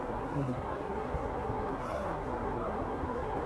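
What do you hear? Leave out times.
Car cabin noise while driving on a snowy road.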